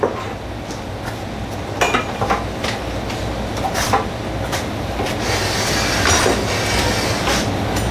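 Hands handling parts of a cordless miter saw: scattered knocks and clicks, a dozen or so at irregular spacing, over a steady low hum.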